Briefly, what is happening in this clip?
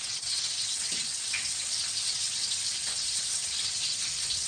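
Sliced shallots sizzling in oil in an aluminium wok on a gas stove: a steady hiss with a few faint crackles.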